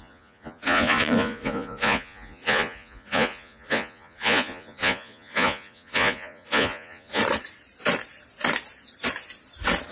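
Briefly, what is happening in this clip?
Bamboo being struck over and over with a hand tool.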